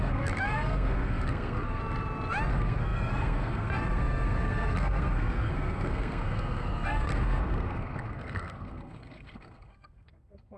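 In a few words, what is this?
RC plane motor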